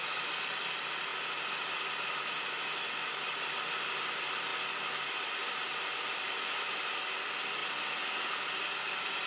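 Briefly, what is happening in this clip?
Electric drill in a drill stand running steadily, its twist bit drilling 2 mm holes through balsa for hinge-retaining pegs.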